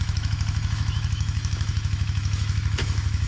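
A small engine running steadily, with an even, rapid pulse of about ten beats a second, and a sharp click about two and a half seconds in.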